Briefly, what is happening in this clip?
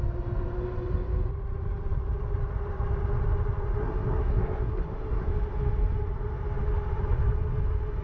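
Electric motor of a Megawheels EB01 fat-tire e-bike whining under full throttle.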